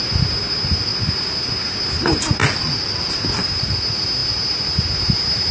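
Steady high-pitched insect drone, with a quick rising whoosh and then a single sharp snap about two and a half seconds in.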